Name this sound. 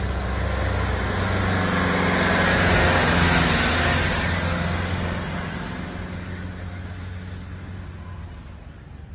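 vehicle engine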